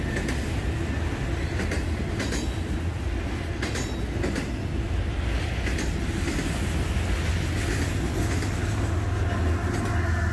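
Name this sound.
freight train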